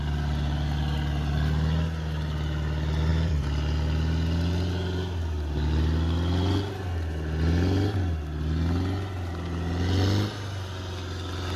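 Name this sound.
vehicle engine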